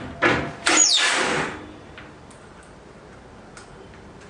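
Cordless drill driver run in short bursts to drive a threaded insert into an MDF board: a brief burst about half a second in, then a longer one about a second in whose pitch falls away as the motor slows to a stop. A few small ticks follow.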